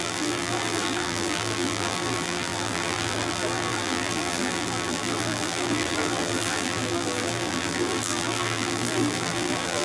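632 cubic-inch big-block V8 marine engine idling steadily on a dyno, with a louder surge in three pulses near the end.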